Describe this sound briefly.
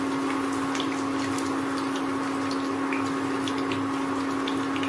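Breaded chicken drumsticks frying in hot oil, a steady sizzle with scattered small crackles and pops starting just after the first drumstick goes in. Under it runs the steady hum of the induction cooktop.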